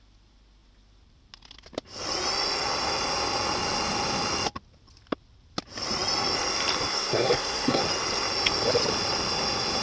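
Mill-drill spindle motor starting about two seconds in with a rising whine that settles to a steady pitch. It cuts out near the middle with a few clicks, then starts again and runs steadily while a hole is drilled into a workpiece with the quill lever.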